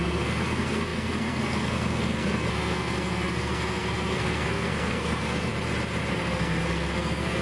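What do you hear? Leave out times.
Diesel engine of heavy earthmoving machinery running continuously.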